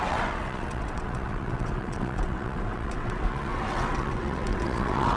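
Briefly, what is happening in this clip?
Steady road and engine rumble of a moving car, heard from inside the cabin, with a few brief swells of noise.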